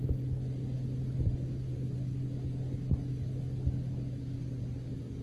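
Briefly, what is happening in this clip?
Crane's engine running with a steady low hum, with a few short dull thumps.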